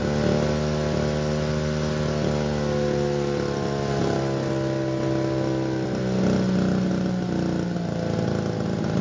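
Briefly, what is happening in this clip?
Power sprayer's small petrol engine running while its carburetor adjusting screw is turned with a screwdriver.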